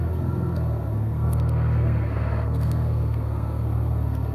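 A car engine running steadily with a low rumble, with a few faint clicks about a second and a half and three seconds in.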